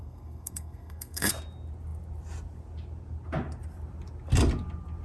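Handling noise: a few light knocks and clicks as a cordless drill fitted with a hole saw and a cut-out wooden plug are picked up and moved about, about one and a half, three and a half and four and a half seconds in, the last the loudest, over a faint steady low hum.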